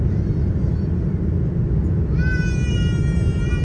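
Steady jet airliner cabin noise heard through the window seat beside the engine during descent: a loud, even low rumble. About two seconds in, a high whining tone with overtones joins, dipping slightly in pitch at first, and runs on to the end.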